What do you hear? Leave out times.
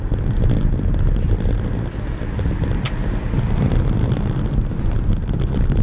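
Wind buffeting an action camera's microphone while riding: a steady, loud low rush of wind noise.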